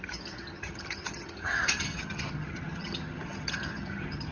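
A crow cawing, a short harsh call about one and a half seconds in and another near the end, over scattered light clicks and a faint steady low hum.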